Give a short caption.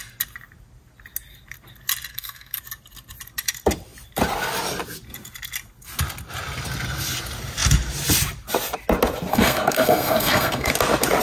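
Hands opening a cardboard toy-car box and handling die-cast metal cars: cardboard flaps scraping and rustling, with many sharp clicks and taps.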